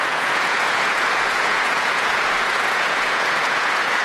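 Large audience applauding, a dense steady clapping that holds throughout.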